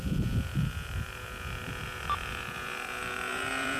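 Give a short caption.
Evo .36 two-stroke glow engine of an RC plane turning an 11x4 propeller in flight.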